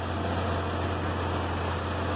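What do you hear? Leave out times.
IH 706 tractor running steadily under load while driving a Vermeer 504C round baler, which is picking up and rolling hay from the windrow. An even, unbroken machine din.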